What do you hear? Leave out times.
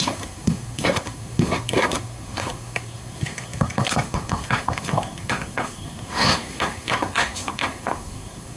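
A cat drinking and pawing at the water of a plastic pet water dispenser.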